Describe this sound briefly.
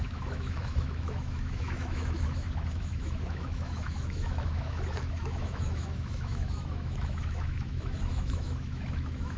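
Rain falling and spattering steadily around a jetty, with water lapping and dripping, over a steady low hum.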